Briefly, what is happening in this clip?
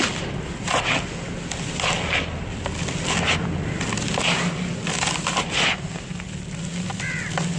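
Dry, gritty cement crumbling and crunching as hands squeeze and break up clumps of it in a plastic tub, in irregular crisp crunches.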